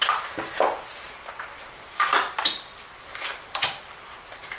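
Tarot cards being dealt from a deck and laid onto a wooden tabletop: a string of short, sharp card snaps and taps, about seven in all, the loudest about two seconds in and at the very end.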